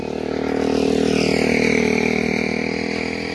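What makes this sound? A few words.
vehicle engine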